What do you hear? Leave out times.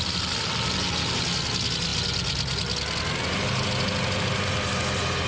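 Carlton SP7015 tracked stump grinder's engine running steadily under load as its cutter wheel grinds into a tree stump.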